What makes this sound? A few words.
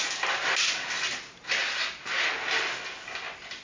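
bicycle chain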